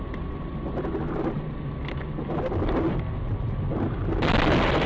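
Loud, distorted rumble of a vehicle on the road as picked up by a dashcam, with a harsher burst of noise about four seconds in.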